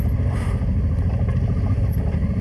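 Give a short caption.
Honda Transalp 600's V-twin engine running at low, steady revs as the motorcycle rides slowly over a rough dirt trail.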